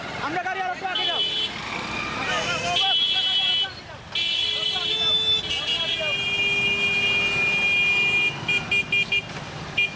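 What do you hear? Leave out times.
Busy outdoor crowd-and-traffic noise, with voices among the passing vehicles.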